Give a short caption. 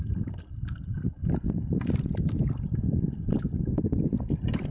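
Sea water sloshing and lapping against the hull of a small outrigger boat, with many short knocks scattered through it.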